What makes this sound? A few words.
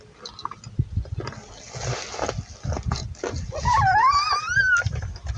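chewing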